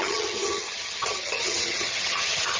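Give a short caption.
Potato, pointed gourd and soya chunk curry sizzling in a metal kadai as it is stirred and sautéed down with spices, with a steady frying hiss. A loud knock of the stirring utensil against the kadai.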